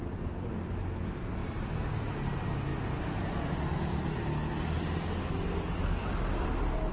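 Road traffic on a city street: passing cars and scooters making a steady mix of engine and tyre noise, which swells a little around six and a half seconds in.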